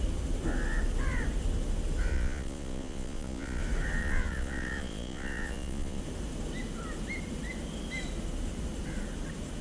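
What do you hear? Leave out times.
Crows cawing repeatedly: short, harsh calls at irregular intervals, some coming in quick runs, over a steady low background rumble.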